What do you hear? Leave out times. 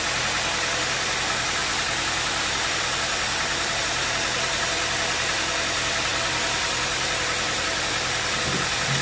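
Band sawmill running steadily as its blade cuts a large teak beam fed on the carriage.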